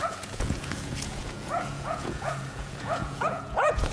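Finnish spitz bark-pointing a shot capercaillie in cover, giving a steady string of short barks about two a second, loudest near the end, to mark where the bird lies.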